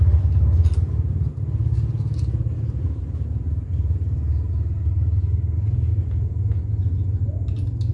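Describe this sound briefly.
Steady low rumble throughout, with a few faint small clicks of a small tool working on a night-vision scope.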